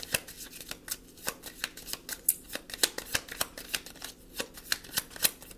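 Tarot deck being shuffled by hand: a run of sharp card clicks, several a second, irregularly spaced.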